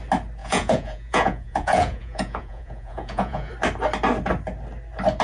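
Irregular metal clicks and knocks of a screwdriver prying and wiggling a knockout slug back and forth in an electrical service panel box to break it free, with the sharpest knock about one and a half seconds in.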